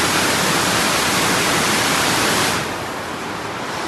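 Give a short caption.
D&S IQ Express ST automatic car wash running a stage, a loud steady rush of spray or air hitting the car.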